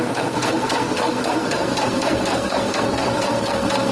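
Baby Lock Jubilant sewing machine stitching at a steady speed: an even clatter of about six or seven stitches a second over the motor's hum.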